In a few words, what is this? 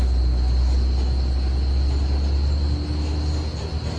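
truck engine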